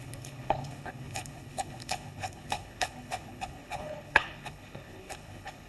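Knife chopping curry leaves on a wooden cutting board: steady, even strokes about three a second, with one louder knock about four seconds in.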